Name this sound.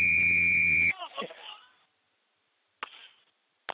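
whistle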